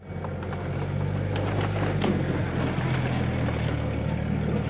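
Mini truck's engine idling steadily at close range, a constant low hum, with scattered light clicks and rustles over it.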